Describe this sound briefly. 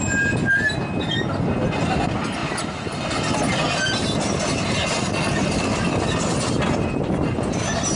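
2006 Link-Belt 240L excavator travelling on steel triple-grouser tracks, its Isuzu six-cylinder turbo diesel running under load.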